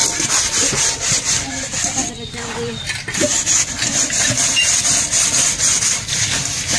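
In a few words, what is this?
pot scrubbing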